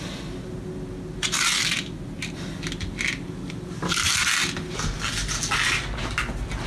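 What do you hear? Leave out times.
Irregular rustling and shuffling of a comforter and bedding, with a few knocks, as a person climbs up onto a raised bunk bed.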